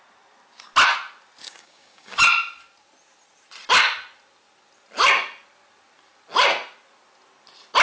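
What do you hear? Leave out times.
A dog barking.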